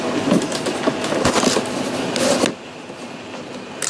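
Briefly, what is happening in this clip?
Room tone with a steady hum, overlaid by scattered small clicks and rustles of paper and pens being handled during a document signing.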